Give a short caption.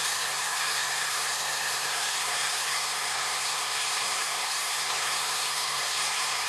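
Electric drill running steadily, spinning a sanding disc pressed against a steel lathe live center to sand off rust spots. A constant motor whine under the hiss of the abrasive on the metal.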